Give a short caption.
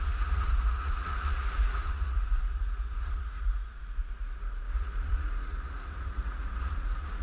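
Piaggio X9 scooter riding in city traffic: heavy wind buffeting on the microphone over the scooter's engine and tyre noise.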